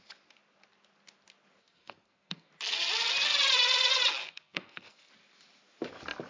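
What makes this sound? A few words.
cordless drill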